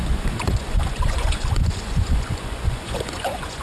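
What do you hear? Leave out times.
Kayak being paddled over calm water: irregular small drips and splashes from the paddle blades.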